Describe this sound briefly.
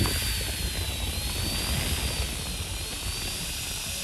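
Electric drill driving an Omi carbide-tipped bimetal hole cutter (BW) through 2 mm stainless steel plate, fed only by the drill's own weight: a steady high-pitched cutting hiss with a whine that wavers up and down.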